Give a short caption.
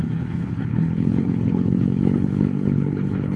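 Motorcycle engine running at low road speed, heard through a microphone inside the rider's helmet; its note rises and falls gently.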